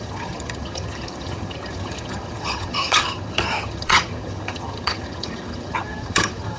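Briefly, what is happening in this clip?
A metal spoon stirring and scraping a thick, wet ground-meat mixture in a large stainless steel pan, with scattered sharp clinks of the spoon against the pan.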